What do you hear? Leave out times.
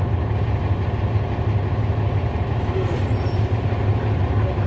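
Cummins ISL9 diesel engine of a 2011 NABI 40-SFW transit bus, heard from inside the cabin, running with a steady low drone.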